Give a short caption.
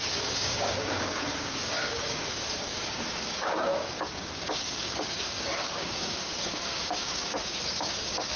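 Food sizzling in hot oil.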